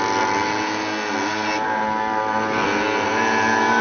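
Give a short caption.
Small high-revving engines of pocket bikes and a mini kart running on the track, the pitch rising and falling with the throttle.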